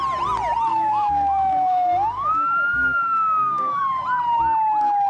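Fire engine siren sounding: a wail that falls slowly over two to three seconds and then sweeps quickly back up, with a faster yelping warble of about three cycles a second layered over it.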